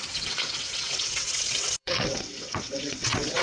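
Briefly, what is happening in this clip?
Rice boiling in an open electric rice cooker, giving a steady bubbling hiss.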